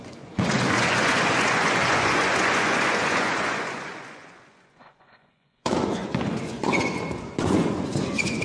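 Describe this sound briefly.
A repeating soundtrack loop: a run of sharp bangs and knocks with short ringing tones.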